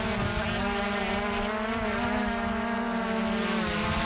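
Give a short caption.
PowerVision PowerEgg X drone's propellers whining as it flies in close overhead, a multi-tone whine that wavers up and down in pitch as the drone holds and adjusts its position.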